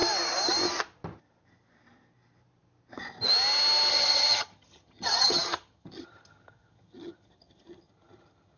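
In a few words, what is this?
cordless drill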